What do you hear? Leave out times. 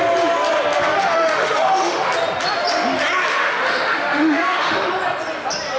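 Basketball bouncing on a wooden gym floor as it is dribbled in live play, with players' and onlookers' voices calling out, all echoing in a large gymnasium.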